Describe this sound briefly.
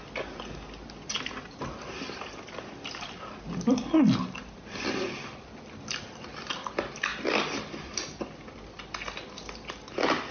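Close-up chewing and mouth clicks of someone eating rice and meat by hand, in irregular sharp smacks.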